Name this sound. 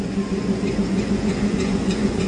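diesel locomotive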